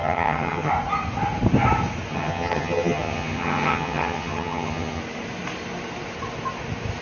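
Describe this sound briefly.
A dog giving short yips and whines while play-fighting with a rooster, over a steady low hum.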